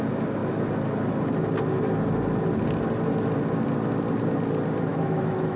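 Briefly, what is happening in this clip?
Car driving at a steady speed: a continuous hum of engine and tyre noise on the road, its low tones drifting slightly in pitch as the speed changes through the bends.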